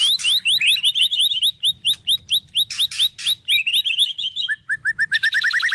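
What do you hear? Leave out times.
White-rumped shama singing continuously: loud, varied phrases of rapid repeated notes, whistles and fast trills, with short pauses between bursts.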